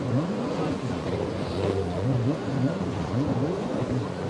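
Motorboat engines running through rough water, their pitch rising and falling repeatedly as the throttles change, over a steady wash of water noise.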